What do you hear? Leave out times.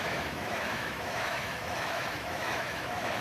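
Two trains pass on an electrified main line. First, an ÖBB electric locomotive hauling a Eurocity passenger train goes by with loud, rhythmic wheel clatter.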